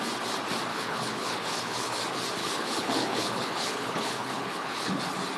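Cloth duster rubbed back and forth across a chalkboard, wiping off chalk in quick, even strokes, about three a second.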